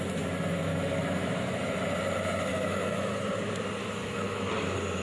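Komatsu crawler excavator's diesel engine running steadily, an even low hum, with a light knock about four and a half seconds in.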